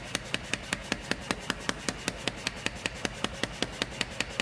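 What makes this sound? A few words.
power hammer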